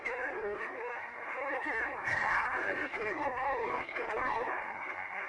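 A distant station's voice coming through a Galaxy CB radio's speaker, thin and narrow-sounding over a hiss of static and too garbled to make out, with a brief drop-out just after the start.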